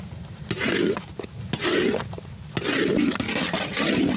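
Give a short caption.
A long-handled paddle stirring a thick batch of orange kesari (semolina, sugar and orange juice) in a large metal wok. Rhythmic scraping and squelching.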